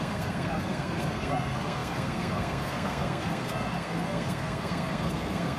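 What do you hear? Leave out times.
JD100 egg roll production line running: a steady, even machine hum with occasional faint ticks.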